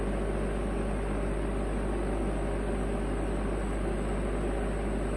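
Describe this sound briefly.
Orbital TIG welding machine running through an automatic weld: a steady machine hum and hiss.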